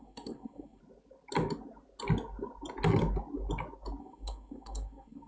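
Computer mouse clicking: a dozen or so sharp, irregularly spaced clicks, with a few duller knocks among them.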